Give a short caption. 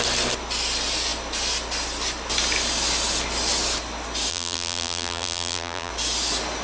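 Metal fabrication work: scattered clanks and knocks of steel parts being handled.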